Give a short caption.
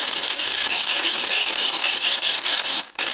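Electric motor and gears of an Axial scale RC rock crawler whining under throttle as it crawls over rocks.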